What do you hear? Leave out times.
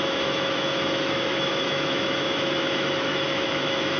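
Steady machine hum with hiss and a few constant whining tones, unchanging throughout.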